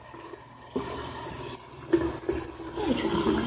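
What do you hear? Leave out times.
Bathroom sink tap running, its stream splashing over a wet cat and into the basin.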